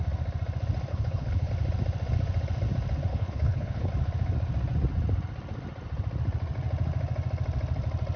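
Freshly rebuilt water-cooled motorcycle engine idling steadily on a warm-up test run, hot enough that the radiator fan has cut in. The level dips briefly a little past halfway, then settles back to the same even idle.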